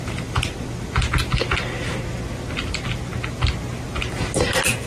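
Keys of a Casio desk calculator being pressed: faint, short clicks in a few quick runs as a sum is keyed in.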